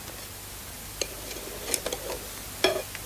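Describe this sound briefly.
Cutlery clinking and scraping against plates during a meal: scattered sharp clicks at irregular intervals.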